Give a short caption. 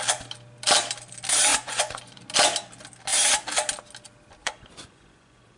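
Kiev 6C medium-format SLR body being worked by hand.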